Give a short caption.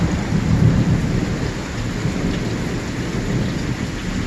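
Steady heavy rain.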